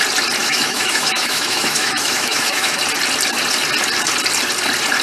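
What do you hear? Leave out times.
Brastemp BWK15 top-load washing machine filling its tub with water for the rinse.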